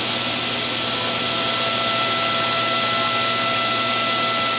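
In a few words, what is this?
woodworking tools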